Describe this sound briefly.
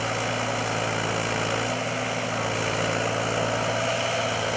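Gehl Z27 compact excavator's diesel engine running steadily while the machine digs with its bucket.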